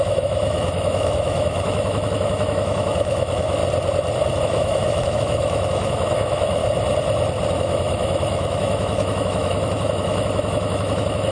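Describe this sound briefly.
2012 Harley-Davidson Fat Boy Lo's V-twin engine running steadily at a slow cruising pace, heard from the bike itself.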